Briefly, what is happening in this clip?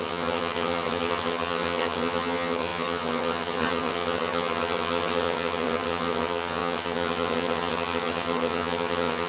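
Honey bee colony in an opened wall void, buzzing steadily and loudly.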